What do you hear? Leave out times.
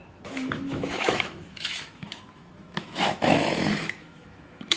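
A box cutter slitting the packing tape along the seam of a cardboard box.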